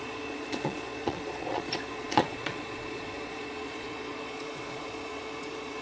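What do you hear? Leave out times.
A resin 3D printer's build plate being handled over a plastic tub, with a few light knocks.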